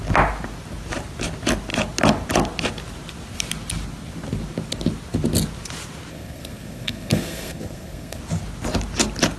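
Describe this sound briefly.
Irregular small metallic clicks, scrapes and taps of a screwdriver working Torx screws out of a pneumatic thermostat's metal body, with the parts being handled between turns.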